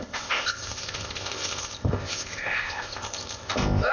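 Keys jangling and clicking in the front-door lock as the door is unlocked and opened, with a loud thud near the end.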